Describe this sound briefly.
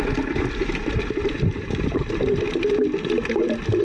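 Muffled rushing and bubbling of sea water heard through an underwater camera, dense and low.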